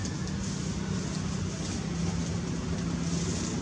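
A motor engine running steadily nearby, a low even hum over a haze of background noise.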